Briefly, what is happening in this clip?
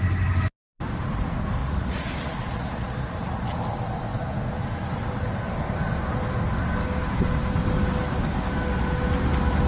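Pedal-drive kayak under way: a steady rumble of the pedal drive and water along the hull, with a few faint held tones.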